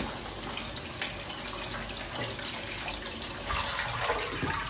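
Kitchen tap running steadily onto chopped mushrooms in a plastic colander, the water splashing through into the sink as they are rinsed.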